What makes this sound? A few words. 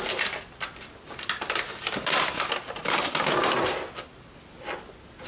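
paper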